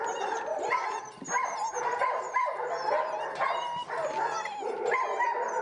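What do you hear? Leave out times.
A litter of German Shepherd puppies barking, yipping and whining over one another almost without pause.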